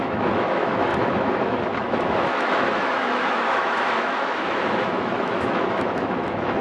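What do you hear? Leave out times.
Wind noise from the airflow rushing over the microphone of a camera mounted on a hang glider in flight: a loud, steady rush that dips slightly a few times.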